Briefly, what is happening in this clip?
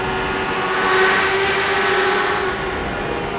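Indy car's turbocharged V8 engine running at high revs on an oval, its pitch sliding down and back up with the throttle.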